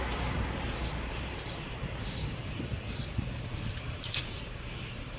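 Insects chirping faintly in the background over a steady low hum, with a pair of sharp light clicks about four seconds in.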